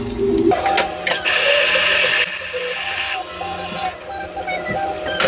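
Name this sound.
espresso machine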